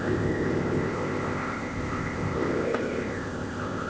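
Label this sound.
motorcycle engine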